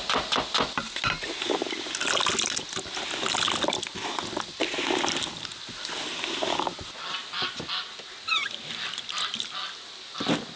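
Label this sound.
knife chopping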